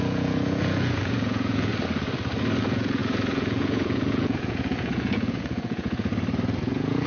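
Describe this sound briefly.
Adventure motorcycle riding along a gravel road, the engine note mixed with wind and tyre rush on the bike-mounted microphone.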